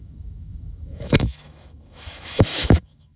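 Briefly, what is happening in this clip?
Scattered clicks, rattles and rustles of hands working wiring and plastic trim under a car's dashboard, over a steady low hum.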